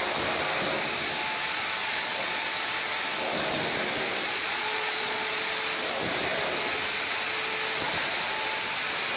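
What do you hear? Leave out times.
Hammer drill with a chisel bit running continuously, chiselling a pipe groove into a gypsum-block wall. The hammering is loud and steady, and its note changes a few times as the bit works along the groove.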